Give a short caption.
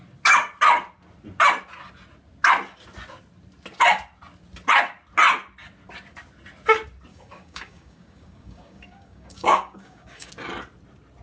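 Bulldogs barking at play.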